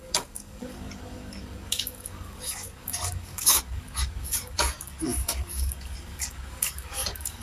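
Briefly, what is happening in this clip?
Close-miked chewing and lip-smacking of a mouthful of rice and canned sardine, with many short wet mouth clicks at an uneven pace over a low rumble.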